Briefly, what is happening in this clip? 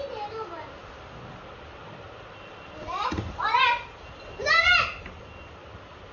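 A young child's excited wordless cries.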